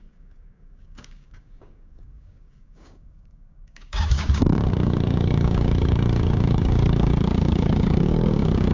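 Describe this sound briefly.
BMW R1250GS Adventure's boxer-twin engine running through a straight pipe, with the muffler removed and only the open link pipe and its exhaust flapper valve left. A few faint clicks come first.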